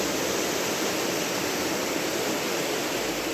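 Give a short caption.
Muddy flash-flood water rushing across a wide riverbed, a steady, unbroken rush of water.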